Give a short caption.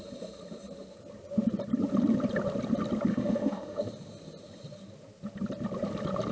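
Scuba diver breathing through a regulator underwater.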